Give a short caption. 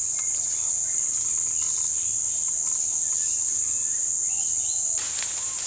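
Forest insects in a steady, high-pitched droning chorus that jumps abruptly in pitch and loudness a few times.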